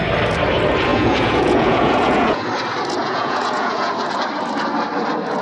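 Kawasaki T-4 jet trainer climbing past with its smoke on, a loud, steady jet noise from its twin turbofan engines. About two seconds in, the sound drops a little and loses its deep rumble abruptly.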